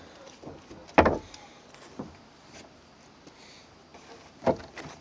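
Knocks and bumps on a plastic wheeled trash can as it is handled, the loudest about a second in and another near the end, with faint rustling between.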